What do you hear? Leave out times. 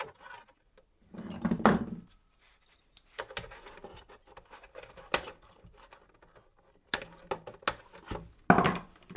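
Clicks, rattles and knocks of a water pump being taken apart by hand with a screwdriver: the plastic housing, small metal parts and the aluminium electric motor clatter against a wooden workbench.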